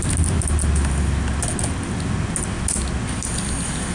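Typing on a computer keyboard: scattered keystroke clicks, with one louder click near three seconds in.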